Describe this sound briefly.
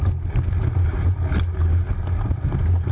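Steady low rumble of wind buffeting and ground vibration on a bicycle-mounted action camera as the bike rides over a dirt course.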